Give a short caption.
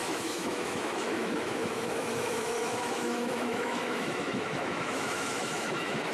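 JR 205 Series electric commuter train running close past, its wheels clattering over the rail joints and points, with thin squealing tones over the rumble.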